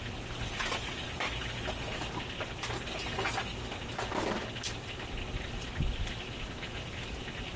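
Scattered light clicks and clinks of metal hand tools being handled, the sharpest about a second in, a quick run of them around the middle, and a dull thump about five and a half seconds in.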